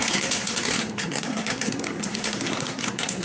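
Plastic zip-top freezer bag crinkling, with its zipper track clicking as it is pressed shut along the top: a dense run of small crackles and clicks.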